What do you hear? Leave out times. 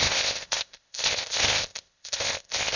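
Hook-and-loop (Velcro) tape ripping: a red loop strip peeled from a black hook strip, giving a crunchy, crackling rip close to the microphone. It comes in a run of bursts, each broken off sharply by a short dead gap, about a dozen times.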